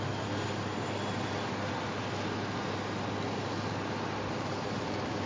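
Large helicopter idling on the ground before takeoff, its turbine and rotor making a steady, unbroken hum.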